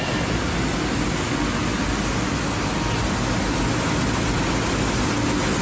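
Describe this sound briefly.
Costa S-series wide-belt sanding machine and surrounding woodworking machinery running with a steady noise and a strong low rumble.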